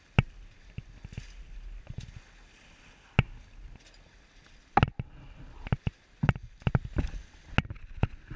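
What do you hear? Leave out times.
Sailboat under way under sail: a low rumble of wind and water, broken by many irregular sharp knocks and clicks.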